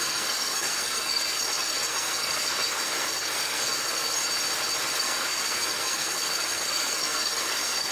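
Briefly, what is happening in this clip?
Bacharach injection pump test stand running steadily, driving a Bosch VE rotary injection pump for a 12-valve Cummins as it fires fuel through 7x.011 sac injectors into the measuring glasses, with a steady high whine over the machine's running.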